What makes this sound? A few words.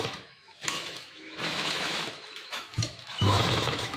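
sewing machine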